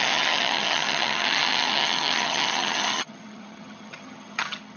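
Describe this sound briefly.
Handheld MAPP gas torch burning with a steady hiss as it preheats a cast steel differential housing before welding.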